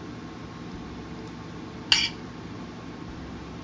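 A metal spoon clinks once, sharply, against the cookware about halfway through, while taco meat is spooned onto a baked potato. Under it runs a steady low background hum.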